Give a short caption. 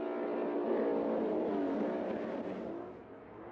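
Ferrari 156 F1 'Sharknose' replica's 1.5-litre V6 racing engine at high revs as the car laps the track, its pitch rising under acceleration and falling off between pulls.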